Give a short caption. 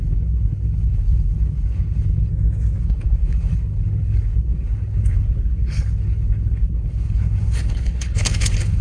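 Steady low rumble of an idling truck engine heard inside the sleeper cab.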